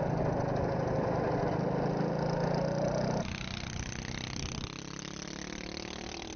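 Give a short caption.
Go-kart's small engine running hard at speed, heard from the driver's seat, its pitch wavering up and down as the throttle changes.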